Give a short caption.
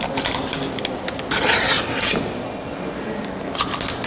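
Metal portion scoop scraping thick muffin batter from a stainless steel mixing bowl, with sharp metallic clicks as scoops are released into the paper-lined muffin tin.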